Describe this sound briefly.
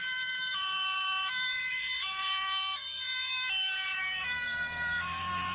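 Road traffic passing, with two swells of engine and tyre noise.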